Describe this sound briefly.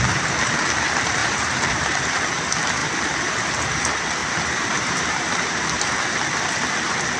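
Heavy rain pouring down in a steady hiss.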